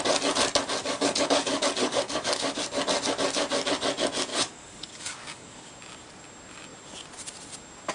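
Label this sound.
sandpaper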